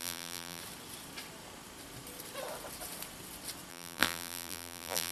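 Chickens clucking faintly, with a sharp click about four seconds in and another about a second later.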